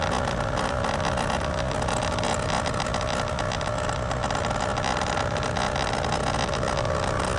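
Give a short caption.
Precision Matthews PM-25MV benchtop milling machine running steadily while a fly cutter takes a facing pass across an aluminium part. The cut is peeling the metal rather than cutting it cleanly, which the machinist puts down to galling or a tool bit that needs sharpening.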